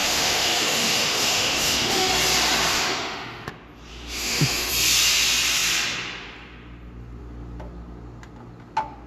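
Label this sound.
clothing rustle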